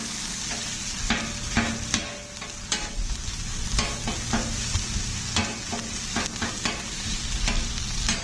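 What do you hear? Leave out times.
Chorizo sizzling on a hot Blackstone flat-top griddle.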